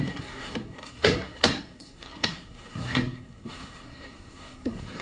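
Irregular knocks and rattles of a marionette's body, legs and wire rod being handled while the bent leg rod is fitted through the pelvis.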